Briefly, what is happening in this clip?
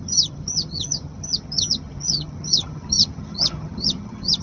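Newborn chicks peeping.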